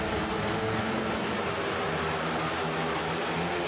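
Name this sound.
speedway bike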